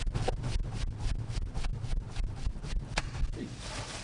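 A flat board waved quickly by hand to fan the charcoal in a barrel smoker: rapid whooshing strokes of air, about four a second, easing off near the end. The fanning stokes the dying charcoal back to flame.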